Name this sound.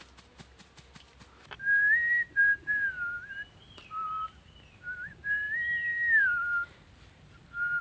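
whistling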